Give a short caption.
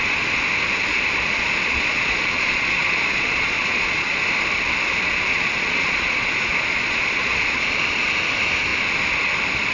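Steady rush of whitewater from a creek's standing wave and rapids, heard right at the water surface from a kayak's bow.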